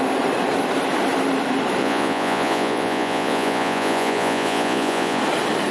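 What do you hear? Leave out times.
TEM2 diesel-electric locomotive running as it approaches and passes.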